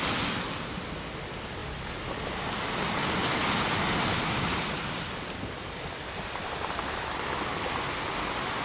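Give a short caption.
Wind rumble and rushing on the microphone of a camera riding in a slow-moving vehicle.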